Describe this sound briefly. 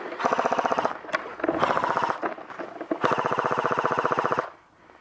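Airsoft rifle firing on full auto in three bursts of rapid, evenly spaced shots.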